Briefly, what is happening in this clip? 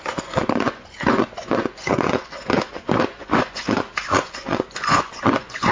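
Hard ice being bitten and chewed, picked up close by a lapel microphone.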